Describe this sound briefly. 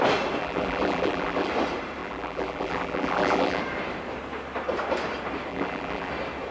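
Steel wheels of a slow-moving train of long-rail flatcars clattering over rail joints and points, a rapid clickety-clack.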